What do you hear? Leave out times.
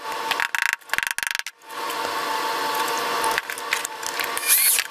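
Short bursts of a cordless drill running and sharp hammer taps driving small copper nails through metal mesh into a wooden box, broken up by sudden breaks.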